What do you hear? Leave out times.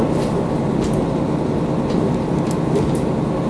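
KiHa 40 diesel railcar running along the line, heard from inside the car: steady rumble with frequent clicks of the wheels over the rail joints.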